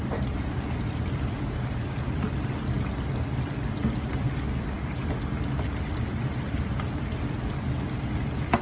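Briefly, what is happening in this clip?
Hot oil in a large wok bubbling and sizzling steadily as a big batch of battered chicken pieces deep-fries, with a few sharp metal clinks of a ladle against the wok.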